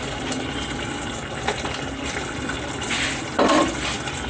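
Pot of soup simmering on a ceramic hob with a faint, steady sizzle, and a brief clatter of knocks against the pot about three and a half seconds in.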